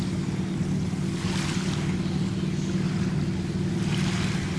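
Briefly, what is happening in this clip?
A steady low engine drone at an even pitch.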